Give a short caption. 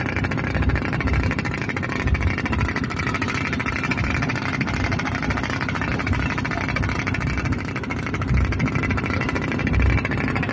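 Boat engine running steadily while under way at sea, mixed with wind and water noise.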